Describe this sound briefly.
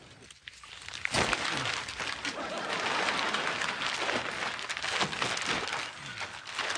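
Studio audience laugh track: a crowd laughing in waves.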